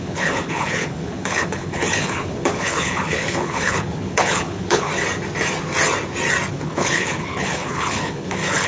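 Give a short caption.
A spoon stirring Maggi noodles in a steel pan, scraping against the pan in repeated short strokes.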